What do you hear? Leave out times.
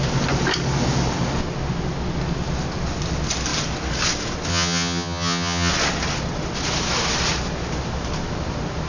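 Hot oil in a deep fryer sizzling and crackling as a coated hot dog on a stick is lowered in, in hissing spells over a steady low hum.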